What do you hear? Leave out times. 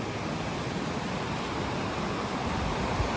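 Alpine river, the Brandenberger Ache, rushing over its stony bed.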